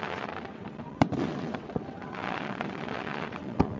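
Aerial fireworks bursting overhead: sharp bangs of exploding shells, a loud one about a second in and another near the end, with a quieter bang between them.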